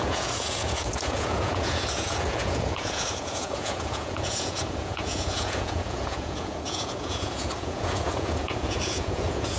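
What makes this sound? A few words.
carving knife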